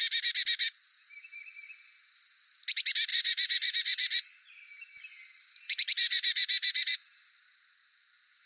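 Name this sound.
chickadee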